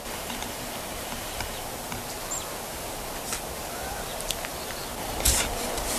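Outdoor ambience: a steady hiss with scattered faint clicks and a brief bird chirp, then a few seconds of louder crunching rustles on dry ground a little past halfway.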